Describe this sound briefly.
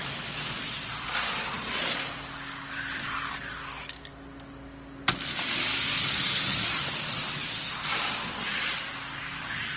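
Die-cast toy cars rolling down a plastic gravity race track, heat after heat.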